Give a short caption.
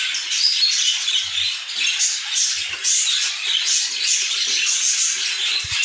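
Budgerigars chattering and chirping all at once, a dense, unbroken din of many small calls.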